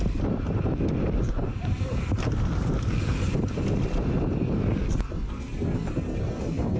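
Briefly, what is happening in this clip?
Wind rushing over a GoPro camera's microphone on a fast downhill mountain bike run, mixed with tyres rolling over dirt and rock and the bike rattling over rough ground.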